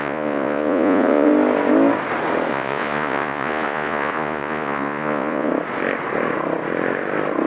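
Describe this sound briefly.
Single-cylinder four-stroke dirt bike engine under way, the throttle opened and closed in repeated surges.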